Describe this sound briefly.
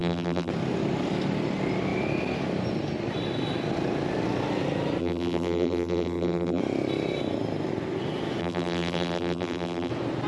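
City street traffic, mostly motorbikes: steady engine and road noise.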